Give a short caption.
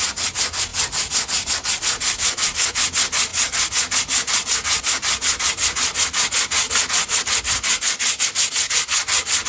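Hand sanding of a veneered wooden bed footboard with a sanding sponge.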